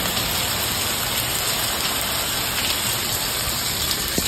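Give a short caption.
Heavy rain falling steadily, a constant hiss.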